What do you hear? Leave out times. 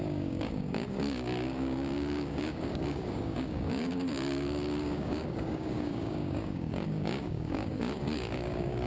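Sport quad's engine at race pace, revving up and falling back over and over as the throttle is worked through corners and jumps and the gears change, with clattering jolts over the bumps.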